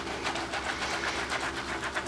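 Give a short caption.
Hands being scrubbed hard: a fast, continuous scratchy rubbing of many quick strokes, swelling and easing a little now and then.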